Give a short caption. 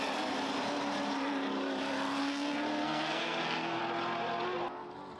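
Sports sedan race cars at racing speed, their engines rising and falling in pitch through gear changes and corners.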